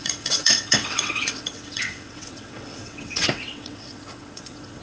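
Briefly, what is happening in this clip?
Metal feeding tweezers clicking and tapping as ground turkey is picked from a clear plastic tub and fed to a tegu.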